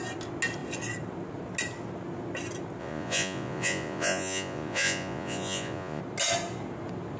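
Kitchen utensils clinking and knocking against a pot, about seven short sharp knocks at irregular intervals, as set homemade curd is spooned slowly into a cloth-lined strainer.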